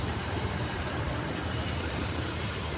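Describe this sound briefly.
Road traffic passing close by.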